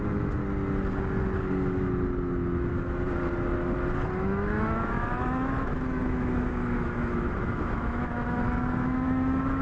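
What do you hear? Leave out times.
Motorcycle engine heard from a camera on the moving bike.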